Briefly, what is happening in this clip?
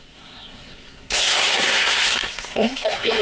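Two ringing clinks.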